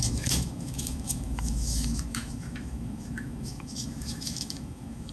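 Small hobby servos faintly whirring and clicking in a few short bursts as they swing a 3D-printed thrust-vectoring gimbal, mostly in the first half.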